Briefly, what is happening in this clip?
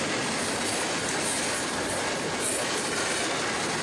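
Double-stack intermodal container train rolling past at speed: the steel wheels clatter over the rail joints and the cars rumble steadily, with a thin steady high tone above the noise.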